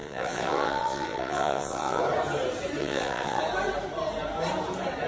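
Background chatter: several people talking at once, a steady murmur of overlapping voices with no clear words, filling a large room.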